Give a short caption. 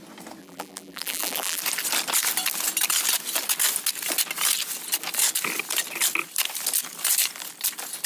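Dense, irregular crackling and rustling, like dry material being handled or crumpled.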